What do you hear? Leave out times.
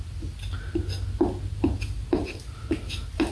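Putty knife spreading and dabbing sealant paste into a crack in a rubber tractor tire.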